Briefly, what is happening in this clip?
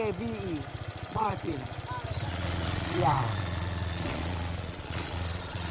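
Motorcycle engine idling.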